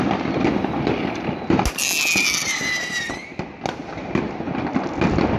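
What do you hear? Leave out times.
New Year fireworks and firecrackers going off across a city, a steady run of sharp bangs and crackling.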